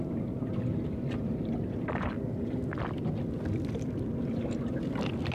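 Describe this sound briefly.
A boat's engine running steadily.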